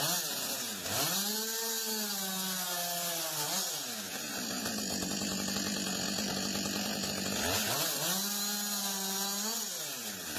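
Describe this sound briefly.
Husqvarna chainsaw running hard in a chainsaw mortiser jig, cutting a mortise into a timber post.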